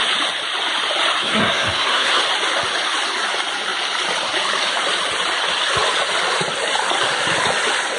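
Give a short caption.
Small cascading waterfall: water pouring and splashing over stepped rock ledges in a steady rush.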